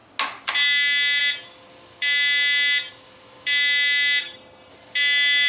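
Electric wheelchair joystick controller's built-in buzzer sounding four long, evenly spaced beeps, about a second and a half apart, after two button clicks.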